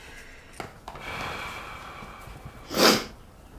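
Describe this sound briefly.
A person's breathing: a soft, drawn-out breath.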